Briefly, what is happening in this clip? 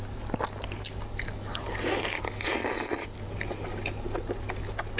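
Close biting and chewing of Xinjiang baked buns (kaobaozi), the baked pastry crust crunching and crackling between wetter chewing sounds, over a steady low hum.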